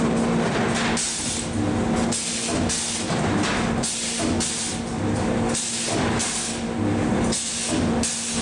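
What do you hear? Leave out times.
Pedal-operated wire-mesh welding machine cycling.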